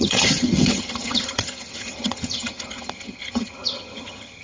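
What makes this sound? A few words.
undergrowth rustling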